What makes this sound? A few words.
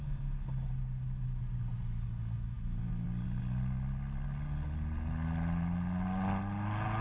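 vehicle engine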